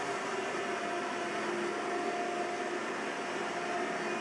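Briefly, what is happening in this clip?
A 1996 Hoover Sprint Elite upright vacuum cleaner running steadily while pushed back and forth over carpet: a constant rush of motor and airflow.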